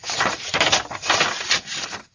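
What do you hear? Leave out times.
Folded paper instruction sheet rustling and crinkling as it is handled and unfolded.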